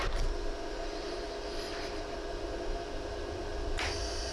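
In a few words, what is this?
laser welder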